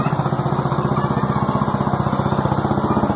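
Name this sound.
engine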